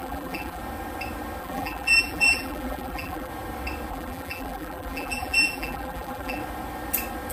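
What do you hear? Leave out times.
PCT200i current-transformer test set running an automatic CT test.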